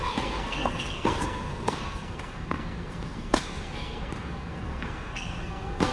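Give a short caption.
Tennis rally on a hard court.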